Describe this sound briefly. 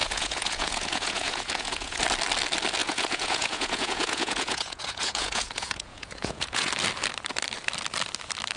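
Foil groundbait packets crinkling and dry crumbly groundbait pouring into a plastic bowl.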